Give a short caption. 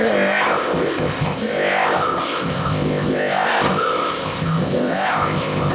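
Koenigsegg Agera's twin-turbocharged V8 being revved over and over.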